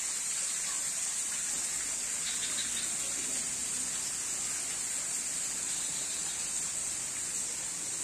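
Steady rush of running water, even and unbroken, with a constant high hiss over it.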